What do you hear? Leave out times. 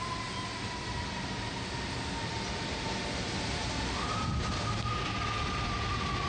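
An emergency-vehicle siren wails.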